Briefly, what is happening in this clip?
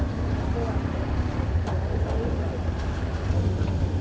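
Street noise: the steady low rumble of vehicle engines running in traffic, with people talking indistinctly around.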